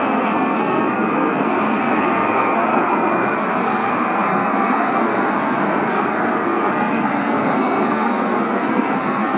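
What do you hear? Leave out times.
Steady, unchanging roar of jet aircraft engine noise at an airport, with no build-up or fade.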